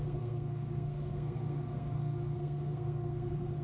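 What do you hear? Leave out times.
Airbus A319 jet engines heard from the cabin over the wing, a steady low drone and whine at idle while taxiing.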